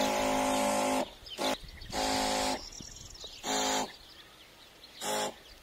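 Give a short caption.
Garden sprayer's pump humming in four short bursts with the hiss of fine spray from the lance nozzle.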